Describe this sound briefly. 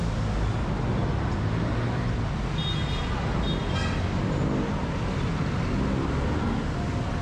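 Busy city street traffic: a steady rumble of jeepney, car and motorcycle engines.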